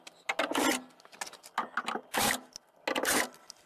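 Cordless drill-driver running in about four short bursts as it backs screws out of a CRT monitor's plastic case, with small clicks and rattles in between.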